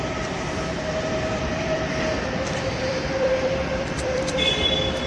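Steady mechanical drone with a steady hum that drops slightly in pitch about halfway through.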